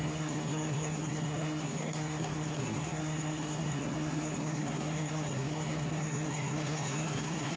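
Steady hum and hiss of a running computer, with a low hum and a thin high whine, and two faint clicks about two seconds in. The sound cuts off abruptly near the end.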